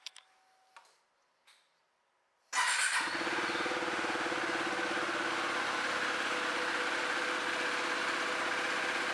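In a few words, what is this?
motorcycle engine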